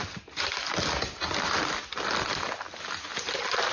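Brown wrapping paper crinkling and rustling as it is pulled open by hand, in a run of irregular crackles.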